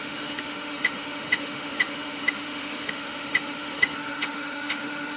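Opened, faulty hard drive running with its cover off: a steady hum of the spinning drive with a sharp click about twice a second.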